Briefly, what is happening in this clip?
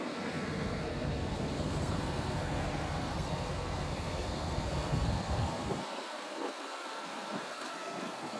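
The 1998 Ford E-350 box truck's gasoline engine running.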